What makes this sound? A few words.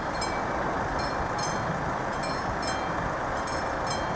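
crossing bell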